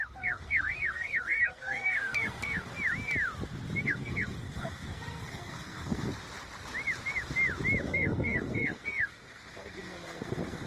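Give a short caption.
A person whistling at dolphins.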